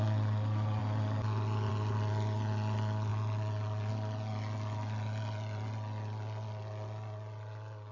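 Portable thermal fogging machine's pulse-jet engine running with a steady, low buzzing drone while it sprays disinfectant fog. The sound fades out over the last few seconds.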